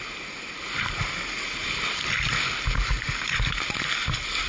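Whitewater rapids rushing around a kayak, with waves crashing over the bow and splashing onto the camera from about a second in, a dense run of low thumps and sharp splashes that is loudest near the end.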